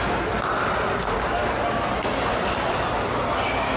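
A pickleball rally: paddles hitting a plastic pickleball, giving about four sharp pops at uneven intervals, some with a short ring. Steady voice murmur underneath.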